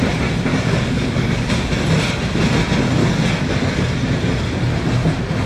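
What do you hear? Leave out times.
Ore hopper cars of a BNSF iron ore train rolling past at steady speed: a continuous, even rumble of wheels on rail.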